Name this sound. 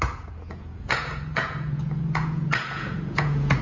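chopping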